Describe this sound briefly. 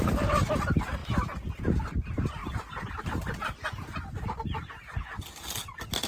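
A small flock of young chickens clucking, with many short calls overlapping.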